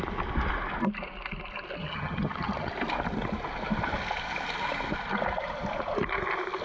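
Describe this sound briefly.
Muffled underwater sound of sea water, heard with the microphone held below the surface: an irregular gurgling and sloshing with scattered knocks.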